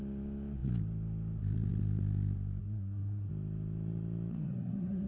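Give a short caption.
BMW R nineT's boxer-twin engine through its Akrapovic exhaust, ridden on the road. The engine note rises and falls with the throttle, with several short louder stretches where the pitch jumps, as at gear changes.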